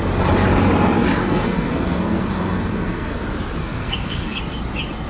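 Street traffic noise as a car passes close by, its tyre and engine noise swelling about half a second in and then fading into a steady road hum. A few faint short high chirps come near the end.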